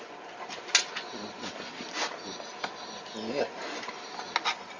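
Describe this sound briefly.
Chef's knife slicing a seared steak on a wooden cutting board, with scattered light clicks and taps of the blade and steel tongs against the board and a short rasp as the blade cuts through.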